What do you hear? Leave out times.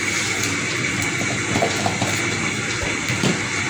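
Pizza cutter wheel rolling and pressing through baked crust onto a plate: scattered small clicks and scrapes over a steady hiss.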